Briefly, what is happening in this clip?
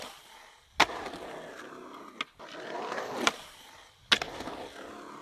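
Skateboard wheels rolling on concrete, broken by a dozen or so sharp clacks as the board pops and lands.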